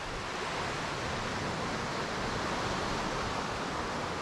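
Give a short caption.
Small waves breaking and washing up a flat sand beach.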